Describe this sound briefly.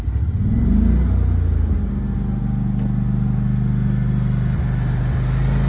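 Briggs & Stratton 22kW PowerProtect home standby generator's V-twin engine, fuelled by natural gas, starting by itself after the utility power is cut.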